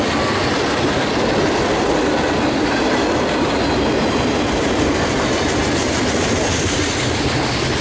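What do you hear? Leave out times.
Freight train's cars rolling past at speed: a loud, steady rumble and clatter of steel wheels on the rails, with no break.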